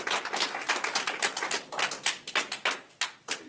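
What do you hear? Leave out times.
Small audience applauding by hand.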